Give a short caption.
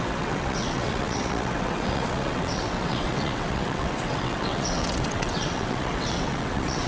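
Small birds chirping: short high chirps repeated in loose series throughout, over a steady low background noise.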